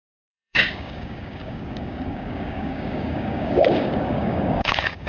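A golf club strikes a ball about three and a half seconds in, a single sharp crack. It is followed by two smaller sharp clicks over the next two seconds, over steady outdoor background noise that cuts in about half a second in.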